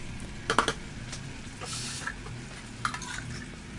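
Canned tomatoes being emptied from a tin can into a pot of browned mince, with sharp knocks of the tin can just before a second in, a short soft hiss about two seconds in, and a few lighter knocks near three seconds.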